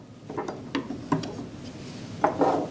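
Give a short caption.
Handling noises on a lab bench: a few light knocks and clicks as a glass beaker is set down and a plastic chopping board of chopped onion is taken up.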